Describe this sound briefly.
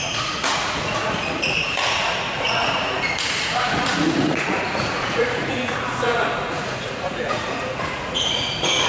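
Badminton rally.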